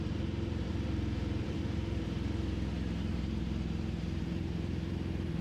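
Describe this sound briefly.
BMW R1200GS Adventure's boxer twin starting on a freshly fitted battery.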